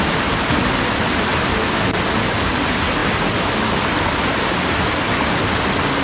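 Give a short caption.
Mountain headwater stream rushing over rocks and small cascades: a steady, even rush of water with no break or change.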